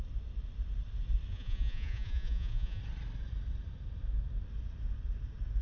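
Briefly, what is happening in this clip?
Wind buffeting the microphone of a camera on a moving bicycle: an uneven low rumble that rises and falls in gusts.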